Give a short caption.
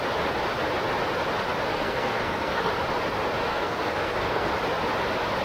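Sirius hybrid rocket engine firing steadily during a static test: a loud, even rush of exhaust noise that holds the same level and character throughout, with no change in pitch.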